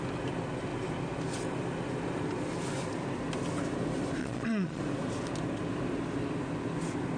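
Steady road and engine noise of a car driving, heard from inside the cabin. A short voice sound comes about two-thirds of the way through.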